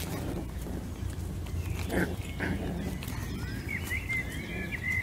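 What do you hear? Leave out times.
Cavalier King Charles Spaniel puppies giving short, high squeaks and whines.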